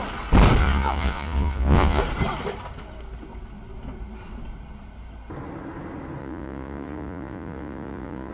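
Car crash heard from a dashcam: loud crunching impacts, with two more heavy bangs about a second and one and a half seconds in, dying away over the next second. From about five seconds in, a steady road and engine noise from inside a moving car.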